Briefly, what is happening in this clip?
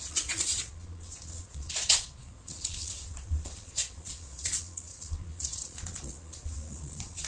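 Tape being picked and peeled off plastic packaging by hand: irregular small crackles and clicks, with a few sharper snaps.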